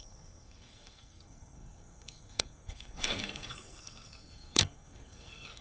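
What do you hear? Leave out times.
Fishing casts.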